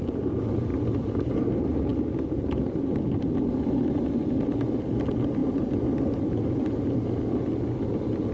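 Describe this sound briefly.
Model railway locomotive, a Class 08 diesel shunter, running along the track: a steady whirring rumble from its motor and wheels, with scattered light clicks over rail joints and pointwork.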